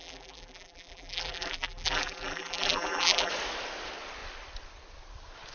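Small waves washing onto a shingle beach: a hiss that swells about two and a half seconds in and fades, over a low rumble of wind on the microphone. A few short clicks come just before the swell.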